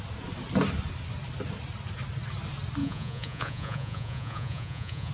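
Outdoor background: a steady low rumble, with one short sharp sound about half a second in and faint high chirps and ticks.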